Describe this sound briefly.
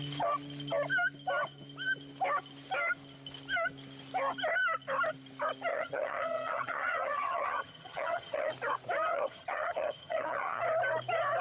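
A pack of beagles baying on a rabbit's scent: several hounds barking and bawling in short, overlapping calls.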